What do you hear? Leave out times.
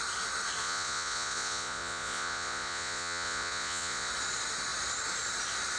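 Piezoelectric ultrasonic dental scaler (Woodpecker) running against heavily tartar-coated teeth: a steady high-pitched hiss and whine from the vibrating tip and its water spray, with small crackles as the tip works along the calculus.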